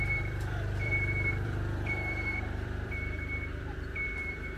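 Motion alarm of a Genie GS-4069 BE scissor lift: five steady high beeps about a second apart, each about half a second long, over a steady low engine hum.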